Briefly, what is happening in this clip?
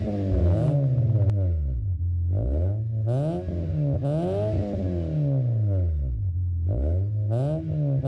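Toyota Vios four-cylinder engine free-revved in park through an aftermarket cat-back exhaust with dual tips.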